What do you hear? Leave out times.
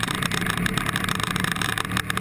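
KTM trail bike's engine running as it rides a rutted dirt track, its note swelling and easing off with the throttle, with frequent knocks from the bumps.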